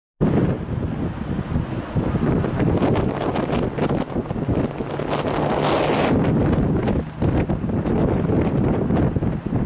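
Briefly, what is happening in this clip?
Jet engines of taxiing airliners, a steady noise with a faint hum that comes and goes, mixed with wind on the microphone.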